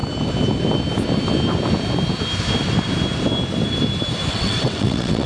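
Handley Page Victor K.2's Rolls-Royce Conway jet engine starting up: a steady rough rumble under a high whine that slowly rises in pitch as the engine spools up.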